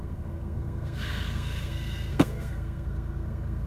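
Car engine idling, heard from inside the cabin as a steady low hum, with one sharp click a little past halfway.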